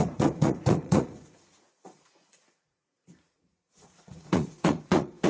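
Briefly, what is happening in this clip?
Rapid knocking on a bedroom door.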